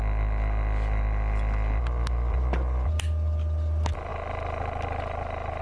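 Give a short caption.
Kicker Comp C 12-inch car subwoofer (44CWCD124) playing free air, with no enclosure, through a test-tone mix from 26 to 52 Hz.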